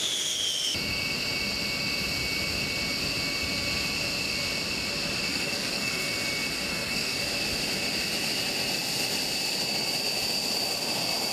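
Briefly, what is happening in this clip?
B-1 Lancer bomber's jet engines running loud with a high whine over a steady rush of noise.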